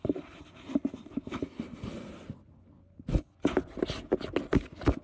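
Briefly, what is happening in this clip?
A cat scrabbling at a cardboard box.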